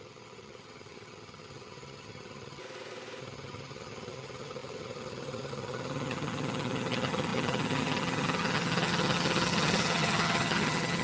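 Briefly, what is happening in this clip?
Engine-driven 7¼-inch gauge miniature railway locomotive passing with its train.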